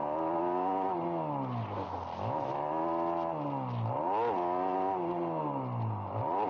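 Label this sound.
dirt bike engine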